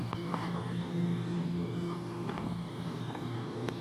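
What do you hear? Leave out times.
A husky chewing a whole raw chicken, crunching through its bones.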